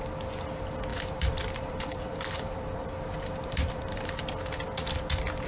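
A handful of light, sharp clicks and taps, about six spread unevenly over several seconds, over a faint steady electrical hum.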